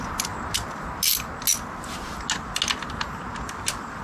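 Irregular sharp clicks and clinks from hand tools and parts being handled during motorcycle rearset fitting, with a short scraping burst a little over a second in and a pair of quick clicks near three seconds, over a steady faint hiss.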